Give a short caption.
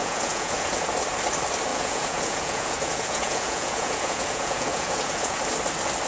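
Steady rain falling on the leaves of garden trees and shrubs, an even hiss that holds without a break.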